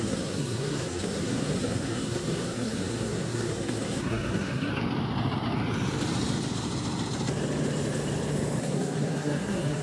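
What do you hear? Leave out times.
Sonalika DI-60RX harvester's diesel engine and machinery running steadily under load.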